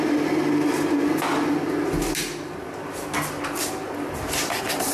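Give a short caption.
Steady hum of a bathroom fan with scattered clicks and knocks from door and handling.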